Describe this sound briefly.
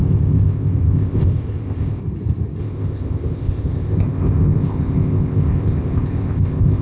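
Road noise inside a moving car's cabin.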